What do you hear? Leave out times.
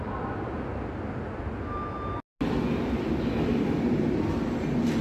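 Passenger train passing close on the adjacent track, its coaches and wheels rumbling by steadily and loudly.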